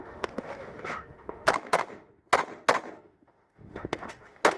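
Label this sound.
rifle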